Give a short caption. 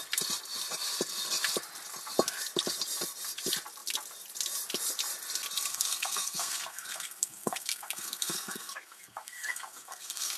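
Pot being stirred on the cook fire: a hiss that swells and fades, with clinks and knocks of the utensil. Hens cluck now and then over it.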